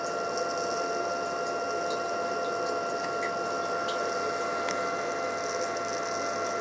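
Steady hum with a faint, even high whine and a few tiny faint ticks.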